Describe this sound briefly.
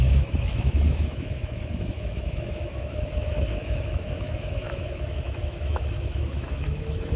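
Performance V8 cars pulling out and accelerating.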